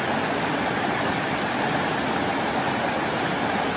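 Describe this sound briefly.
Rocky stream rushing over boulders: a steady, even rush of water that does not change.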